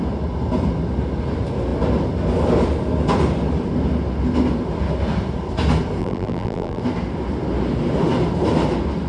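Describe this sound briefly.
Hankyu electric train running between stations, heard from inside the carriage: a steady low rumble of wheels and running gear, with irregular clacks as the wheels pass over rail joints.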